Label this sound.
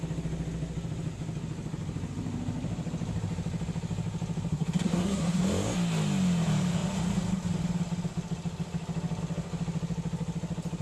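motorcycle engine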